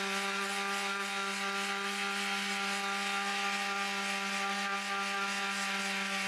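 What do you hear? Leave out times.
Harbor Freight electric detail sander running with a steady, even hum as its pad sands the finish off a motorcycle's cast wheel hub.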